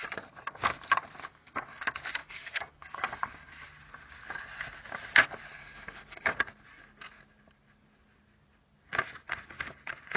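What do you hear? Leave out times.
A sheet of paper being handled and folded by hand: crinkling and rustling with sharp crisp snaps and scrapes as the folds are made and creased.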